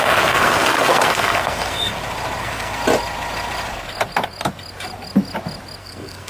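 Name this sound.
car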